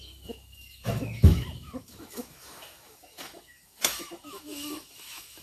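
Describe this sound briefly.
Chickens clucking close by, with a few sharp clicks.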